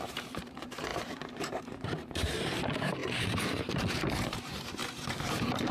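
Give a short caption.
Brown paper bag crinkling and rustling loudly as hands open it and rummage inside.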